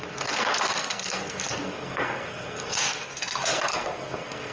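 Dishes and cutlery clinking and clattering as they are handled, in a series of short metallic and ceramic clatters with one sharp knock about three seconds in.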